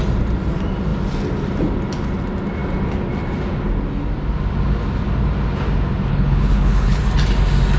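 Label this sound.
machinery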